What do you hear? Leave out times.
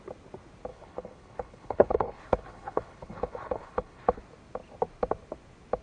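A hooked piranha handled and unhooked with pliers at the side of a plastic kayak: irregular light clicks and knocks.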